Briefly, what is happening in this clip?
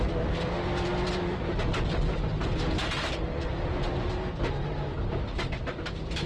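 Mitsubishi Lancer Evolution IX rally car's turbocharged four-cylinder engine, heard from inside the cabin, repeatedly rising and falling in pitch as it accelerates and shifts gears at speed on gravel. Stones clatter against the car throughout.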